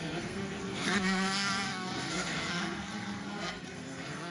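125cc two-stroke motocross bikes revving through a dirt corner, several engines rising and falling in pitch over one another, loudest about a second in as a bike passes close by.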